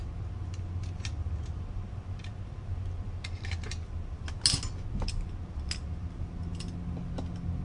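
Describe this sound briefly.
Scattered small clicks and taps of tweezers and a small screwdriver handling tiny screws.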